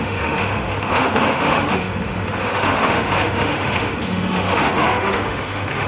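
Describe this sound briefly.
HPSM 6 ft centre lathe running under power: a steady electric-motor hum under loud clattering noise from the V-belt, cone pulleys and headstock gears.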